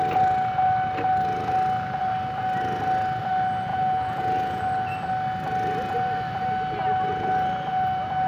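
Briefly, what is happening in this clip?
Railway level-crossing warning bell sounding.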